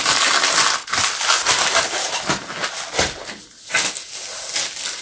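Plastic and foil packaging crinkling and rustling as it is handled, with a few sharp taps mixed in.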